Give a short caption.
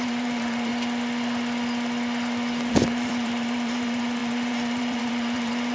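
Bravetti toaster oven running on bake.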